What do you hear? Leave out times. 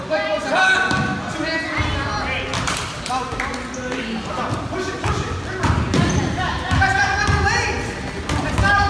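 Basketball game in a gym: a ball bouncing on the court floor among sneaker impacts, with players and spectators calling out, all echoing in the large hall.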